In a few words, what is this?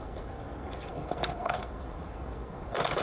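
spray can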